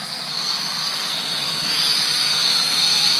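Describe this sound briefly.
Helicute H818HW quadcopter's electric motors and propellers whining in flight, the high pitch wavering up and down as the throttle changes.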